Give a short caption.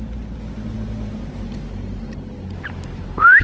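A low steady background rumble.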